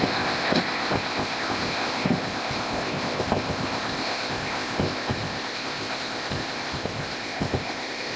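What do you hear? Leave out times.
Fan of a Goodman outdoor air-conditioning condenser with a clogged coil, running steadily with its discharge air rushing over the microphone.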